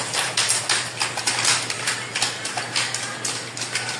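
Marker strokes on a whiteboard: a quick, irregular run of small taps and scratches as the marker tip is drawn across the board.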